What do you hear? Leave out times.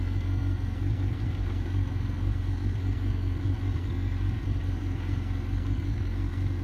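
Suzuki GSX-R1000 K1's inline four-cylinder engine idling steadily.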